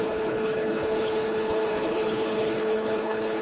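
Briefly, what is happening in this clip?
An engine running at a steady speed, a constant hum made of several held tones.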